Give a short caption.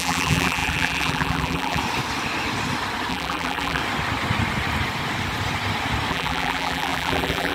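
Road vehicles passing on a wet road.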